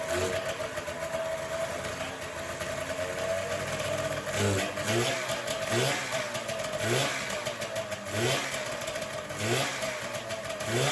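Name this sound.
snowmobile engine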